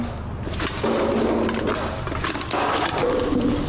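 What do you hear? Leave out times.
Plastic garbage bags rustling and crinkling as trash is dug through by hand, with scattered clicks and knocks of plastic bottles and cans being handled.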